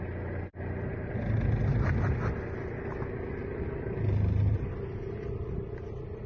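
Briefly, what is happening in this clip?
Tata Indica car's engine running at low speed as the car rolls over a plastic bottle of mango juice.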